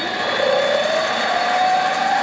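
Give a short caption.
Mini lathe starting up.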